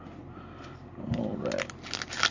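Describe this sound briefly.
Foil wrapper of a Magic.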